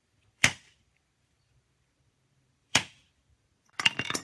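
Hand hammer striking a small metal tin on a wooden block: a single blow about half a second in, another a little past the middle, then a quick run of several strikes near the end.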